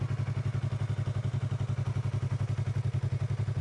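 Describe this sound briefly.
Yamaha YZF-R3's 321cc in-line twin-cylinder engine idling steadily through its stock exhaust.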